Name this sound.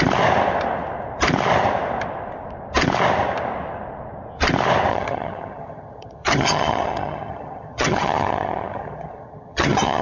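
gunshot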